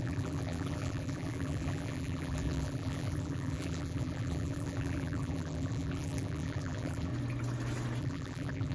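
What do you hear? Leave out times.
A pan of chicken roast curry simmering and bubbling while it is stirred with a wooden spatula, with a few faint ticks, over a steady low hum.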